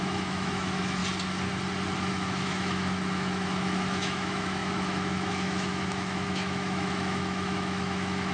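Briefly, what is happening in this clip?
Heavy diesel road-construction machinery running steadily at a constant engine speed.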